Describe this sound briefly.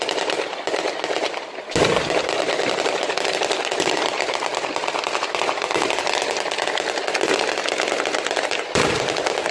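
Sanseverese firework battery.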